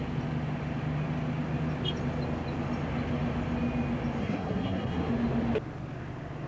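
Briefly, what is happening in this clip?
Outdoor ambient noise with a steady low engine hum.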